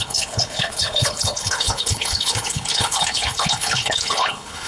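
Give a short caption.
Water poured from a stainless steel vacuum flask into an aluminium Trangia cooking pot.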